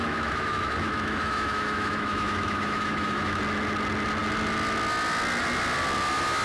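Suzuki Hayabusa 1300 inline-four motorcycle engine in a race car, very loud from onboard, running hard on track. Its pitch holds fairly steady through a corner, then dips slightly and climbs again near the end.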